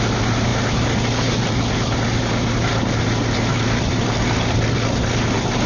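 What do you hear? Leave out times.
Diesel locomotive hauling a moving train, its engine giving a steady low hum under the rush of wind and wheel noise.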